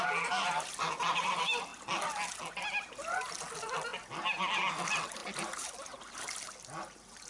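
A flock of white domestic geese calling, many short overlapping honks, thinning out and growing quieter near the end.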